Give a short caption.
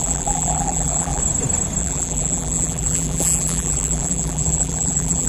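Steady high-pitched chirring of insects, with a low steady rumble underneath.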